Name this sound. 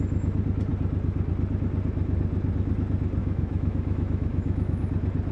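motorcycle engine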